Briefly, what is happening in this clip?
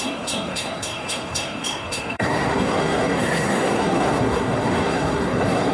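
A railroad crossing signal bell rings in rapid, even strikes over the rumble and clatter of autorack freight cars rolling through the crossing.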